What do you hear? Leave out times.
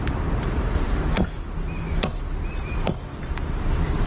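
Cleaver chopping a raw rabbit carcass on a wooden log chopping block.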